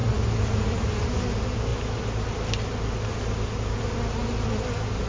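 Honeybees buzzing steadily in an opened wooden hive as its frames are handled, with two short knocks about half a second apart right at the start.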